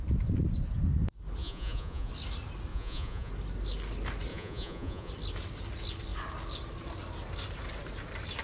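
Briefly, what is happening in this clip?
Rural outdoor ambience: small birds chirping repeatedly over a steady low rumble and a faint steady high-pitched hum.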